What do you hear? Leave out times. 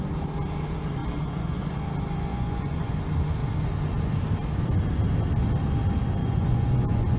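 Kawasaki Ninja ZX-6R inline-four engine at speed on track, under heavy wind rush on the helmet microphone.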